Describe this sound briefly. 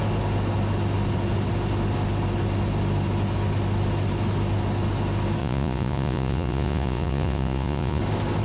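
Cessna 172's piston engine and propeller droning steadily in flight, heard inside the cabin.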